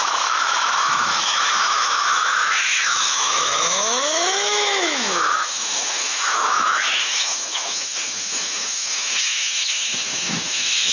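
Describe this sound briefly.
Compressed air from an air blow gun blasting at close range, a loud steady rushing hiss.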